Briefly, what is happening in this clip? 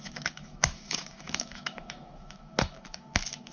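Excess printed wood-filled PLA (brim and support scraps) being snapped and peeled off 3D-printed meeples by hand: a run of sharp crackling snaps.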